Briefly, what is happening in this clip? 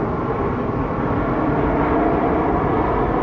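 Airbus A340-300 jet engines running steadily as the airliner taxis.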